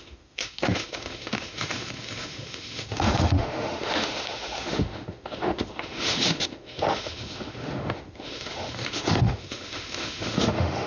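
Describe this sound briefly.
Reformed gym chalk being crushed and crumbled by hand over loose chalk powder: an irregular crunching and crackling.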